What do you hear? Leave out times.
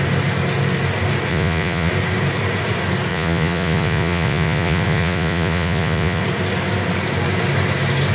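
Steady low motor hum with an even hiss over it.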